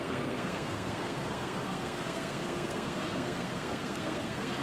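Steady background hubbub of a busy exhibition hall: an even wash of noise with faint, indistinct voices in it.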